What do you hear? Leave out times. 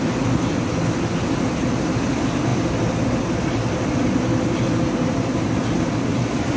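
Aquarium aeration and filtration running: a steady low hum under an even rushing of water and air.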